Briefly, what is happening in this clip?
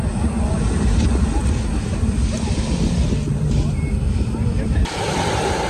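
Outdoor wind buffeting the microphone, a gusty rumble under a rushing hiss.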